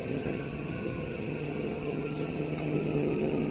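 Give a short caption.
Running sound of a JR West 323 series train with a Mitsubishi full-SiC VVVF inverter: the traction motors whine in several tones that slowly fall in pitch as the train slows, over a steady high inverter tone.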